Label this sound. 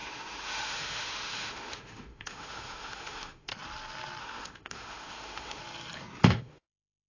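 screwdriver parts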